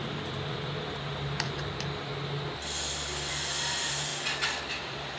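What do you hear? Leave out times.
Long metal spoon clinking and scraping against a glass jar while scooping out ice cream.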